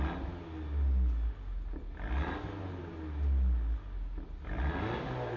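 Mercedes-Benz CLA250's turbocharged four-cylinder revved three times through an Armytrix valved cat-back exhaust with the valves open, each rev dropping back toward idle.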